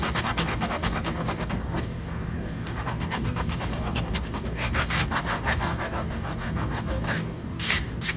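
A coin scratching the silver coating off a scratch-off lottery ticket in quick back-and-forth strokes. It is dense at first, fainter in the middle, and ends in a few separate strokes near the end.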